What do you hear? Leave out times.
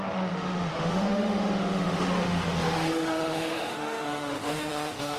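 A pack of open-wheel single-seater race cars running at full throttle.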